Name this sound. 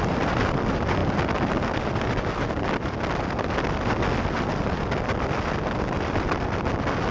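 car engine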